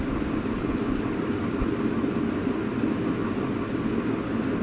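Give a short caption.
Steady room noise: a continuous hiss with no distinct events.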